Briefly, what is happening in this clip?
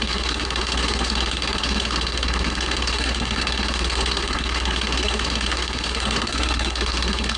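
Steady mechanical running noise with a low hum and hiss, typical of a film projector running while a silent home movie is transferred.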